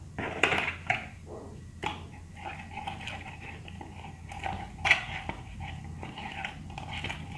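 Skewered tapioca dumplings being swirled in beaten egg in a plastic cup: faint, irregular wet squelches and small clicks of the bamboo skewers against the cup.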